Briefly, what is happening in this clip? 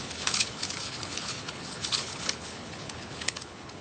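Folded paper rustling and crackling as hands open out and fold down its cut layers: irregular light crackles and ticks throughout.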